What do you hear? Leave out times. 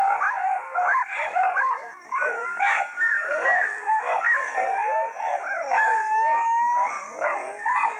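Many caged dogs whining and yelping at once: a dense chorus of overlapping high cries, each rising and falling in pitch.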